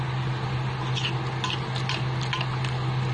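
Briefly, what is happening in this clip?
A pan of egg-and-tomato sauce simmering, with small bubbling pops scattered through, over a steady low hum.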